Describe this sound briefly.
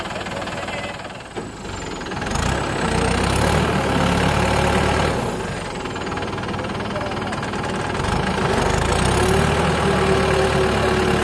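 Mahindra 595 tractor's diesel engine working hard as the tractor pushes through deep paddy-field mud, revving up and dropping back several times.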